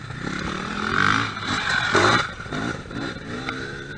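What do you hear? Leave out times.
Enduro dirt-bike engines revving and passing close by, one bike after another. Each pass rises to a peak and falls away, with several passes in all.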